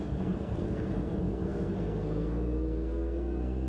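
Big motorcycle's engine running steadily while riding, its note rising a little near the end as the revs climb.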